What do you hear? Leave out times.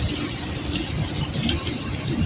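Outdoor ambience after heavy rain.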